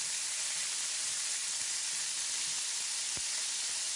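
Green asparagus sizzling in olive oil in a hot frying pan: a steady high hiss of frying, with a single short knock a little past three seconds in.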